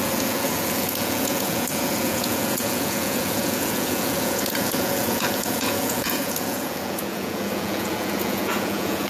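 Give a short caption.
Sausage slices frying in hot oil in a pan, a steady sizzle with scattered sharp pops and clicks.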